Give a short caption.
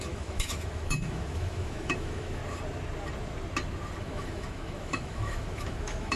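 Metal spatula spreading and patting masala topping across a dosa on a flat griddle.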